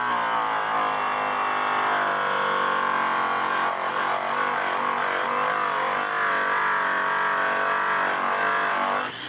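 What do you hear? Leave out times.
Electric polisher spinning a yellow airway buff against a polished aluminum truck wheel in the finishing stage, its motor running steadily with the pitch dipping and recovering several times as it works the metal.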